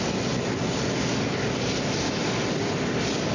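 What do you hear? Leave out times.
Airbus A380's four Rolls-Royce Trent 900 jet engines running at taxi power.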